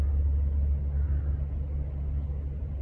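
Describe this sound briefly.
Steady low engine rumble of machinery working on the hillside.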